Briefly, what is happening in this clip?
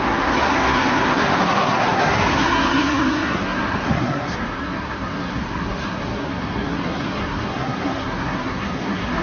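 Steady city street traffic noise.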